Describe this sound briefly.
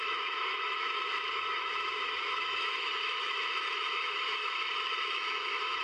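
Steady static hiss from a Ranger VR-9000 11-metre radio's speaker as it is tuned across the lower 26 MHz channels, with no station coming through.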